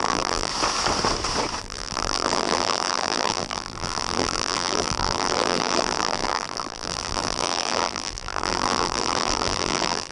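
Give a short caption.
Skis scraping and carving across hard-packed snow.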